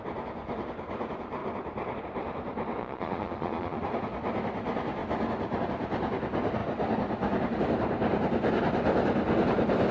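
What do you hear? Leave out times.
Steam locomotive approaching under steam with its train, its rapid exhaust beats and the running of the train growing steadily louder as it nears.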